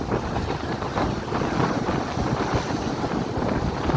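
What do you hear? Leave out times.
Ocean waves breaking and washing up the shore, with wind buffeting the microphone.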